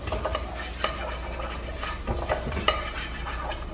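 A spoon stirring garlic, onion and colorau in oil in a pan, scraping and knocking against the pan a few times at irregular moments over a steady, gentle sizzle from a low gas flame.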